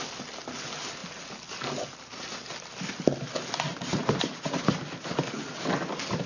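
Cardboard box scraping and rustling with irregular knocks as a boxed computer case is tugged and worked against the tight box, the knocks sharper from about three seconds in.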